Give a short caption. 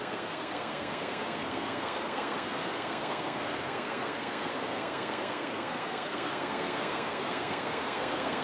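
Ocean surf breaking and washing over a rocky shore: a continuous rush of churning water that slowly swells and eases, with no single sharp crash standing out.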